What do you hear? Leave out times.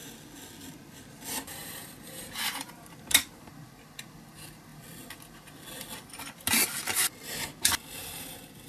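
Craft knife blade drawn along a metal ruler, cutting thin printed card on a cutting mat: short scratchy strokes in a few clusters.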